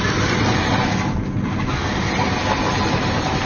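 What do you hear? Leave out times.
Remote-control monster truck's small electric motors and gears whirring as it drives over dirt, easing off briefly a couple of times.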